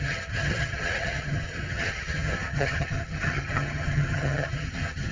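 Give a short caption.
Fire hose nozzle flowing water onto the fire during an interior knockdown.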